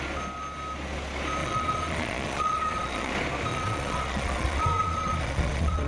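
Reversing alarm on a septic vacuum tanker truck, a single high tone beeping about once a second, over the low running of the truck's diesel engine.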